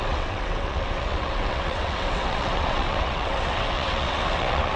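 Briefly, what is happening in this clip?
Boeing 787 Dreamliner's twin jet engines at takeoff thrust during the takeoff roll.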